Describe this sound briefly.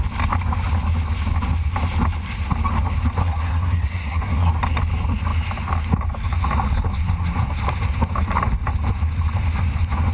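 Wind buffeting the microphone of a GoPro on a Solo sailing dinghy under way, over a steady rush and slap of water along the hull.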